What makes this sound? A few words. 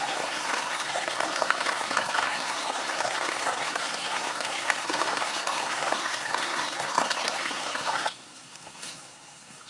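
stream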